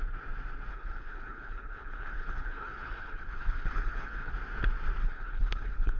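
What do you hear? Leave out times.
Mountain bike rolling fast down a rough dirt singletrack, heard from a camera on the rider: steady wind buffeting on the microphone over tyre and trail noise.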